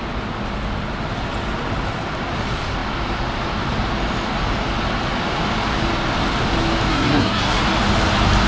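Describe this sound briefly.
City street traffic.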